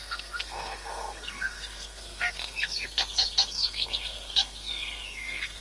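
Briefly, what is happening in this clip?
Many high chirping and twittering calls, some quick rising and falling whistles, go on all through.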